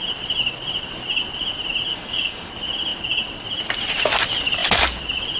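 Crickets chirping steadily, a pulsed trill about twice a second. About three and a half seconds in, rustling and then a single sharp wooden knock as a slatted bamboo cage is set down over a duck.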